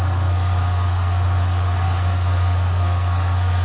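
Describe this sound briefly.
Steady low electrical hum with a faint hiss and a few thin, steady higher tones above it, unchanging throughout: the background noise of a low-quality webcam stream recording.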